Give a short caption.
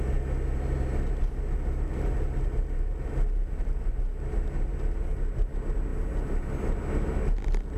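Steady low rumble of a vehicle driving on the road, engine and tyre noise heard from inside the cab.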